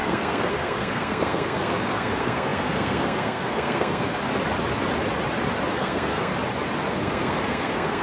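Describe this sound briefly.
Mountain stream swollen after heavy rain, fast-flowing water in a steady, unbroken roar.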